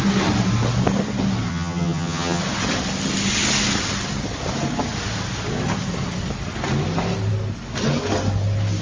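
Motorboat engine running steadily over choppy water, with waves splashing and wind buffeting the microphone. A loud rushing hiss about three and a half seconds in.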